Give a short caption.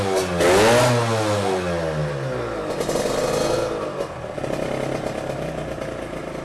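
Kawasaki Ninja 150's two-stroke single-cylinder engine running through a GJR racing exhaust.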